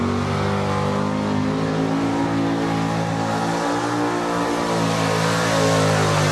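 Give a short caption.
Small-block Chevy V8 in a two-wheel-drive pickup running at full throttle while pulling a weight-transfer sled.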